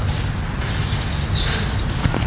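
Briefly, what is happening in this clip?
Outdoor insect and bird ambience.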